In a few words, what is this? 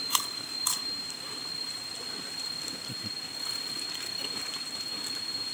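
insect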